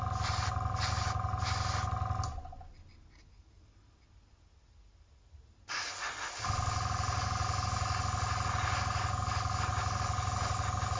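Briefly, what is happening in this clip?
Airbrush spraying clear varnish in quick repeated pulses of hissing air.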